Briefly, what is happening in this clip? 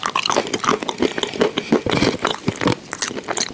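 Close-miked crunching and chewing of dry edible clay: irregular sharp crunches and crackles as the chunks are bitten and ground between the teeth.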